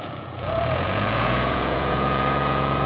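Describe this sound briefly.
Fiat 480 tractor's three-cylinder diesel engine running hard under a very heavy load, hauling a loaded sugarcane trolley through soft wet ground.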